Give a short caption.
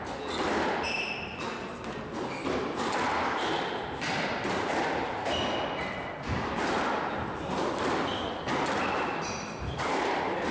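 Squash rally: the rubber ball struck by rackets and slapping off the court walls in a steady run of sharp hits, with sneakers squeaking briefly on the hardwood floor between them.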